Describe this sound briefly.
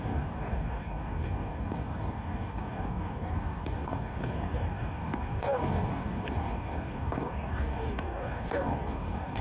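Tennis ball rally on a hard court.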